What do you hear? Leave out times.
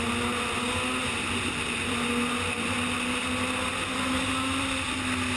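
Suzuki GSX-R sport bike's inline-four engine heard from the saddle at highway speed, over steady wind and road noise.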